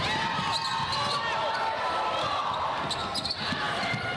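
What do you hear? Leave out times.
Live basketball play on a hardwood court: the ball bouncing, short high squeaks from sneakers, and players and spectators calling out, all echoing in a large gym.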